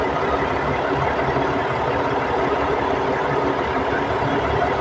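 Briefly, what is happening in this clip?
Heavy diesel engine of a Cat D8T bulldozer running steadily.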